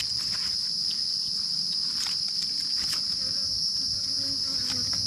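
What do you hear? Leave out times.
A steady high-pitched drone of forest insects, with scattered light clicks and crackles throughout.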